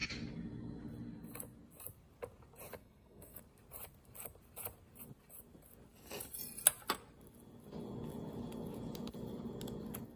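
Kitchen knife chopping on a wooden cutting board while mincing garlic cloves: a string of sharp taps about two a second, with one louder knock later on. A steady low hum comes in during the last few seconds.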